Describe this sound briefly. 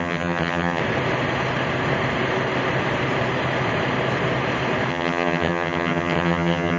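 Small propeller-driven aerobatic airplane's engine running as a steady, unbroken drone while the plane tumbles through its routine.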